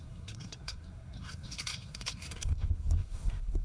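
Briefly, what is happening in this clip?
Knives scraping and clicking against scallop shells as they are opened.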